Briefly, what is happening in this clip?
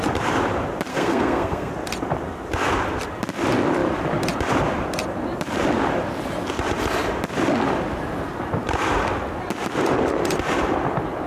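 Fireworks display: aerial shells bursting one after another, a dense, irregular run of sharp bangs over a continuous rumble.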